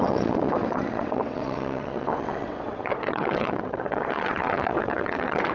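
BMW R 1200 GS Rallye boxer-twin motorcycle pulling away and accelerating, its engine tone rising. From about two and a half seconds in, loud wind buffeting on the helmet microphone builds as speed climbs past 60 km/h.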